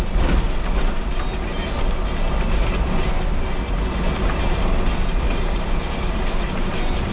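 Inside the driver's cab of a MAN NL283 Lion's City city bus under way: a steady low rumble of the diesel engine and the road, with a few light clicks.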